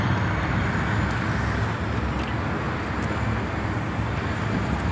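Steady low rumble of a distant diesel freight locomotive approaching, mixed with wind noise.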